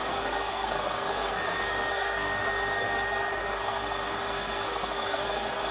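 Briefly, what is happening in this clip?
Steady engine drone of the aircraft carrying the surveillance camera, an even rushing noise with a steady hum in it.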